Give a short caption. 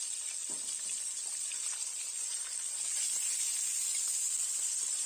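Carp pieces sizzling as they fry in hot oil in a kadai.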